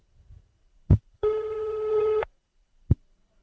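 Telephone ringback tone played through a mobile phone's speaker into a microphone: one steady ring of about a second, with a short click just before it and another about a second after. The called number is ringing and has not been answered.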